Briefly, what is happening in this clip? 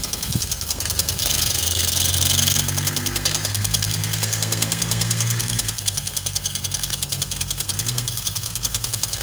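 ATOM 15 impact sprinklers running, their swinging arms ticking rapidly and steadily as the water jets spray.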